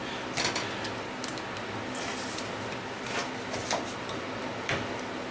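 Scattered light clicks and metallic taps of driver bits being handled, taken from a plastic bit holder and fitted to a cordless drill, with one sharper click about four and a half seconds in, over a steady low hum.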